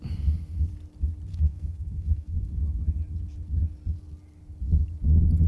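Wind buffeting an outdoor microphone: an uneven, gusting low rumble, with a faint steady hum beneath it that stops about four and a half seconds in. A man starts speaking near the end.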